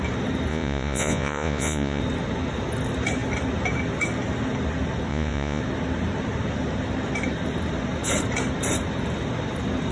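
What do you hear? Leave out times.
A CNC plotter's motors run with a steady hum as the machine drives a paint pen across card.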